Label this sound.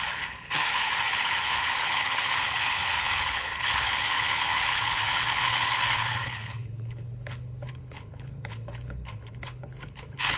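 RC car motor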